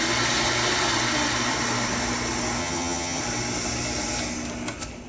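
Astro envelope feeder running, a steady hum and hiss from its vacuum pump and feed motor, which dies away about five seconds in; a few faint clicks follow.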